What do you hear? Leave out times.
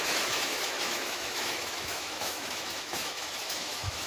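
Brick-built model ICE-T train running along plastic track.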